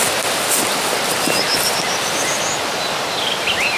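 Open-field ambience: a steady outdoor hiss, with a bird singing a quick run of high notes rising in pitch around the middle and a few short chirps near the end. Brief rustles in the first second come from boots in long grass as a person walks up and crouches.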